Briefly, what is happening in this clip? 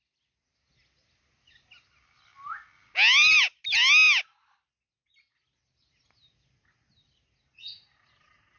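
Female Alexandrine parakeet calling.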